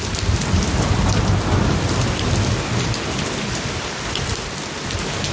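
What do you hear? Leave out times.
Steady rain hissing, with single drops clicking sharply.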